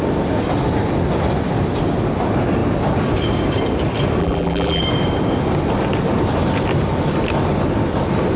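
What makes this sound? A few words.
city noise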